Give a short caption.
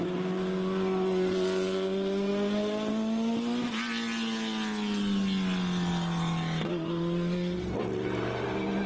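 Turbocharged race car engine running hard, its pitch rising and falling again and again as it accelerates, lifts and changes gear.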